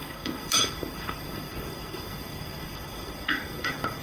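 A spoon clinking against a glass dish: two clicks under a second in, the second sharper, then three lighter clicks near the end.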